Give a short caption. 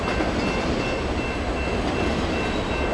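Empty autorack freight cars rolling past on steel wheels and rail: a steady rolling noise of wheels on track, with faint high ringing tones.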